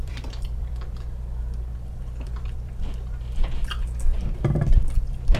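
Close-miked chewing of mac and cheese pizza: irregular mouth noises that grow louder in the second half.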